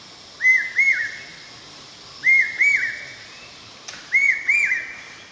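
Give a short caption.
Forest ambience with faint birdsong.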